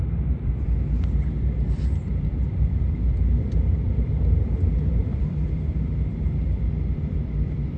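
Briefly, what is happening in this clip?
Steady low rumble inside the cabin of a Boeing 737-900 rolling on the ground just after landing: its CFM56-7B engines running near idle and the landing gear rolling over the pavement. A faint, high, steady whine sits above the rumble.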